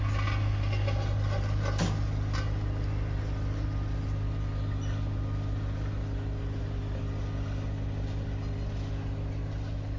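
Paving equipment's engine idling steadily with a deep, even hum. A few short knocks and scrapes of rakes working the asphalt come over it, the loudest about one and a half seconds in.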